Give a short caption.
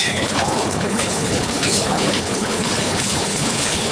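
Steady sizzling of food frying in a pan, with scattered sharp clicks scattered through it.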